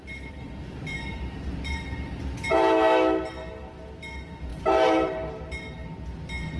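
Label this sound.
train horn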